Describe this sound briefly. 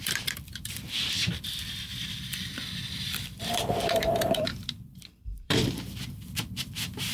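Shrink wrap on a vinyl record jacket being slit with a utility knife, the plastic film crinkling and tearing, with scattered clicks and rustles from the cardboard sleeve.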